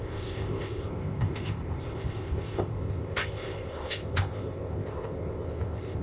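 Washing up at a kitchen sink: short splashes of water and a few clinks and knocks of dishes, the loudest knock about four seconds in, over a steady low hum.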